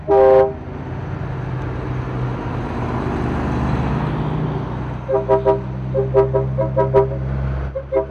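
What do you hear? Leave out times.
Semi trucks roll past with their diesel engines running, and drivers sound their horns.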